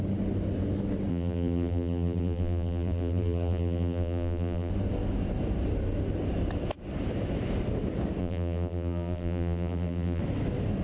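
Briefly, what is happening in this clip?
Twin Otter's turboprop engines droning steadily inside the cabin.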